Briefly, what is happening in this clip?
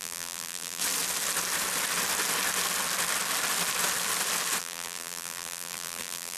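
Steady, even high hiss with no distinct events, over a faint low hum.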